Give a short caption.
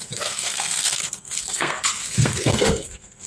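Plastic courier mailer bag crinkling and rustling in irregular bursts as it is pulled open off a taped cardboard box.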